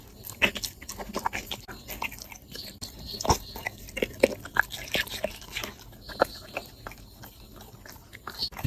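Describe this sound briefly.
A dog chewing and crunching food close to the microphone, with many sharp, irregular crunches as it bites through quail eggs.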